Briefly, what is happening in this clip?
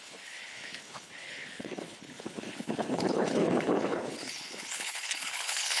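Radio-controlled pro mod car with a Velineon 3500kV brushless motor driving on asphalt: motor whine and tyre noise.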